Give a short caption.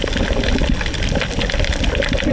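Underwater sound heard through a GoPro's waterproof housing: muffled gurgling and sloshing of moving water, with scattered faint clicks.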